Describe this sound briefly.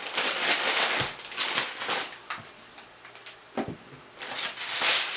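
Close-miked chewing and lip-smacking on rotisserie chicken with crisp, slightly burnt skin, in three noisy spells with short pauses between them.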